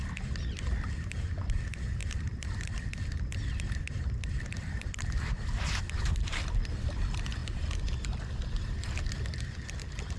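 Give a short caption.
Wind noise on the microphone throughout.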